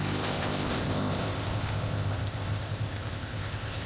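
Land Rover Discovery's engine running at low revs as it drives slowly past through mud. It is a steady low hum, with a fuller noise of the passing vehicle in the first second or two that then fades.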